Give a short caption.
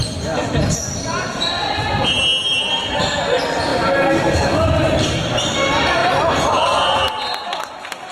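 Volleyball rally in a gymnasium: ball thuds mixed with players and spectators calling out, echoing in the large hall.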